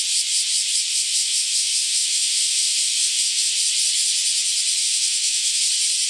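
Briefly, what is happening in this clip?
Chorus of cicadas singing: a steady, high, dense buzz made of very fast pulses, without a break.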